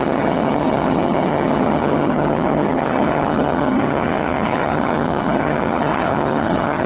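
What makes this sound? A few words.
gas torch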